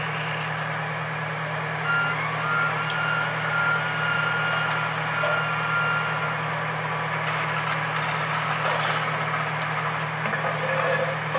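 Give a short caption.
Fire truck's diesel engine idling with a steady low hum, with scattered sharp clicks and knocks of equipment and compartment parts being handled.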